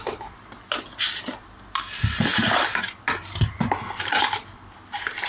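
Light rustling, scrapes and a few small clicks from a cardboard box being handled and its lid opened.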